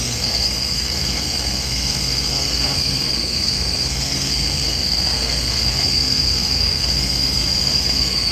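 Stainless-steel stovetop whistling tea kettle whistling at the boil: one steady, high whistle that wavers slightly in pitch, over the hiss of steam from the spout, signalling that the water has boiled.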